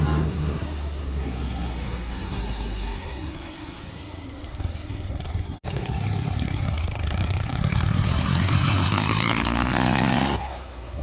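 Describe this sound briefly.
Diesel engines of modified John Deere tractors revving hard in several short runs, the engine note climbing steeply as each tractor accelerates. A high whistle falls away after the first burst, and the sound breaks off abruptly between runs.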